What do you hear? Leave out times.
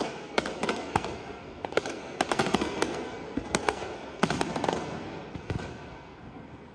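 Aerial fireworks display: a dense, continuous barrage of shell bursts, with many sharp bangs over a steady crackle and rumble.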